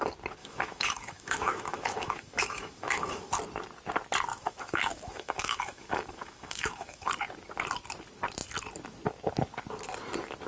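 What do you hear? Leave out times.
Close-miked chewing of a soft glazed donut: wet mouth clicks and smacks.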